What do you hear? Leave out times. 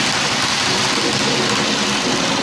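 Graham Farish N gauge Class 56 model diesel locomotive running with its coaches.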